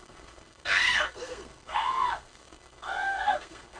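A person making three high-pitched wordless cries, each rising then falling in pitch, about a second apart.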